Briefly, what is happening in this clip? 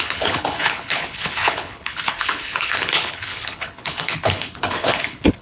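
Sheets of copy paper being folded and creased by hand into paper-airplane wings: faint, irregular rustling and crinkling with short clicks.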